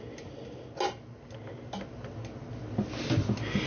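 Black plastic coupling nut of a Sioux Chief 660-TK water hammer arrestor being hand-threaded onto a toilet fill valve's plastic threaded shank: a sharp click about a second in, a fainter click shortly after, then faint scraping and small ticks near the end.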